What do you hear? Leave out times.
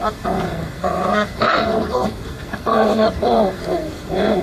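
Several young puppies whining and yelping over one another in short, wavering cries, one after another.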